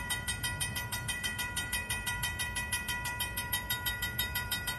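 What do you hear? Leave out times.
Vintage mechanical railroad crossing bell ringing fast and without a break, its evenly spaced strokes blending into a sustained metallic ring. It keeps ringing because a stalled freight train is holding the crossing active.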